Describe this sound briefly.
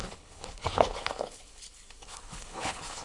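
Hands crushing and crumbling lumps of reformed gym chalk (magnesium carbonate) in loose powder.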